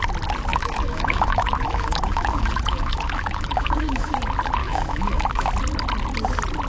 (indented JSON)
{
  "title": "chōzubachi, Ryoanji, Kyoto - bamboo tube, flux",
  "date": "2014-11-06 13:46:00",
  "latitude": "35.03",
  "longitude": "135.72",
  "altitude": "98",
  "timezone": "Asia/Tokyo"
}